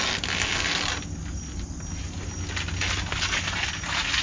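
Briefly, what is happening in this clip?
Insects chirping in a steady, evenly pulsed high trill, over a low steady hum.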